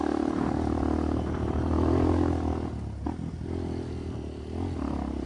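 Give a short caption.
Trail motorcycle engine heard from the rider's seat, pulling in surges as the throttle opens and closes on a rough dirt track, with clatter from the bike over the bumps.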